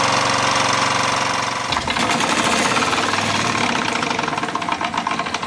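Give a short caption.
Wilesco D24 toy steam engine running.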